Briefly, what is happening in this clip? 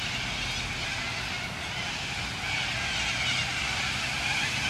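Park ambience after rain.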